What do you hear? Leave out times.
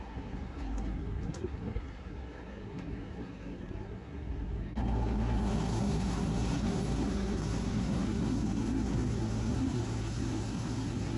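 John Deere garden tractor running with its front rotary broom sweeping thatch out of the lawn: a steady engine hum under a broad rushing noise.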